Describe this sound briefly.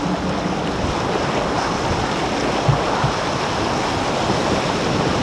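Sea water rushing and breaking along the hull of an ocean racing yacht sailing at speed, the bow wave foaming and spraying beside it. A steady rush, with a few brief knocks.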